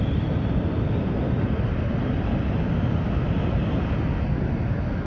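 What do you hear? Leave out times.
Steady wind rush on the microphone over the Yamaha NMAX 155 scooter's single-cylinder four-stroke engine, held at full throttle at high speed while it pulls towards 100 km/h.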